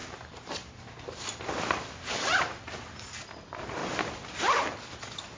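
Zipper on a tent vestibule's pole sleeve being pulled closed in several short strokes, with the tent fabric rustling.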